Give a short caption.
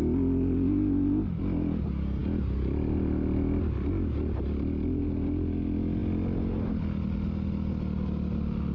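Motocross bike's engine pulling hard under throttle on a dirt track, its pitch climbing and falling as the rider works the throttle and gears.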